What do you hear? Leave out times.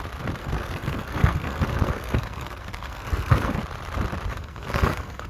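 Wind and road noise of a moving vehicle rushing over the microphone.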